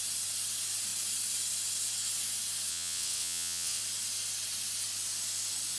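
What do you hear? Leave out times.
Compressed-air bead blaster hissing steadily as its nozzle blasts calcium and dirt buildup off pool tile, over a steady low hum.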